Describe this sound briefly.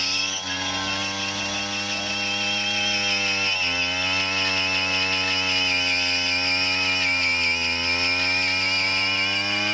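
Two-stroke moped engine held at high revs through a burnout, the rear tyre spinning on a board. The revs sag and climb again several times.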